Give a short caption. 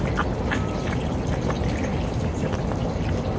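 White-tailed buck chewing a mouthful of apple close by, with scattered small clicks of wet crunching and smacking over a low, steady background.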